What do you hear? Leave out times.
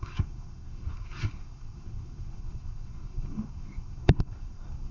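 Low steady rumble of wind and handling on a body-mounted camera during a rock climb.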